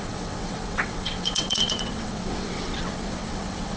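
Billiard balls on a five-pins table clicking together about a second in, then a quick clatter of several sharp clicks with a brief ringing tone as balls strike the small pins and knock them over. Faint.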